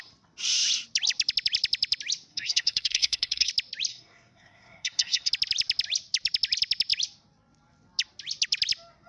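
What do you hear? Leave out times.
Bar-winged prinia (ciblek) singing in bouts of fast rattling trills of high notes.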